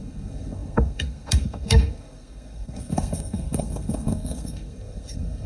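Plastic powder compact being handled: four sharp clicks and taps in the first two seconds, then faint light scraping and rustling as a sponge puff is set into the case.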